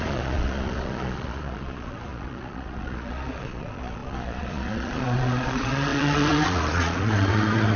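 A motor vehicle's engine running close by and revving up, getting louder toward the end over street noise, then cutting off suddenly.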